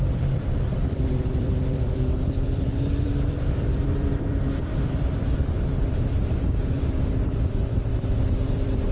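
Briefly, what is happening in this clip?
Suzuki Bandit 1200's inline-four engine under way, heard from the rider's seat.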